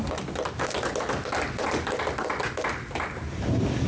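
Audience applauding, the clapping dying away after about three seconds.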